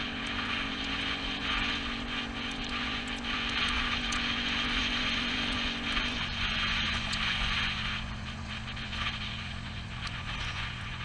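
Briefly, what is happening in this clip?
Yamaha Cygnus 125 scooter's single-cylinder four-stroke engine running at a steady cruising speed, its pitch holding level, under loud wind and tyre hiss on a wet road.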